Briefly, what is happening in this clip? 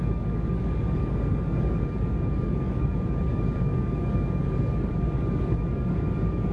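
Jet airliner cabin noise: a steady, even rumble of engines and rushing air, with a faint steady whine at a few fixed pitches over it.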